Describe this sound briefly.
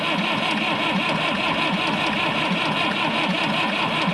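Massey Ferguson 35 tractor engine being turned over by its starter motor in a long, unbroken cold-start attempt, a steady fast mechanical beat without the engine catching.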